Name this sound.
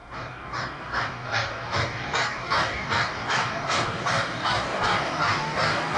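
steam locomotive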